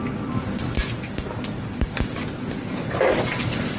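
Oil sizzling and crackling in a pot as peanuts, dal and mustard seeds fry with freshly added carrots, with scattered sharp pops, two stronger ones about one and two seconds in. The sizzle swells louder a little after three seconds.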